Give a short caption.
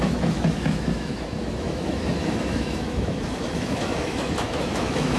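Freight cars (open hoppers, a tank car and boxcars) rolling past close by: a loud steady rumble of wheels on rail with clickety-clack over the joints.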